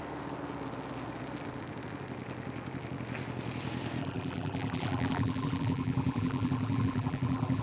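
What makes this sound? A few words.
motorcycle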